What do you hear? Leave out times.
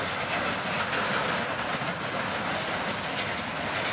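CSX freight train cars rolling past at a grade crossing, steel wheels clattering steadily over the rails and crossing.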